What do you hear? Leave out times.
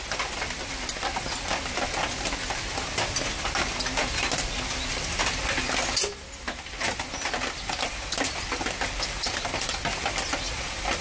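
Irregular small metallic clicks and rattles of a motorcycle front disc brake caliper being handled, as its retaining nut is undone and the worn brake pads are worked out. A bird calls in the background.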